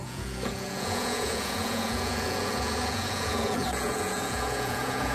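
Power drill running a hole saw through a plastic electricity meter box: a steady high whine of the motor with the noise of the cut, starting just after the beginning and growing louder about a second in.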